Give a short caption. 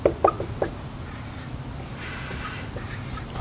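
Dry-erase marker squeaking on a whiteboard in a run of short strokes as a word is written, faint overall. A low thump comes shortly before the writing starts.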